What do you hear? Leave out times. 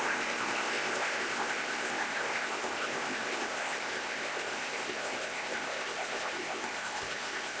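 Water flowing steadily over a small spillway and splashing into the shallow creek below, a constant even rush.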